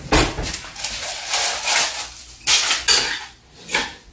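Kitchen clatter: a handful of short knocks and clinks of dishes and utensils being handled on the counter, the loudest about a third of a second in.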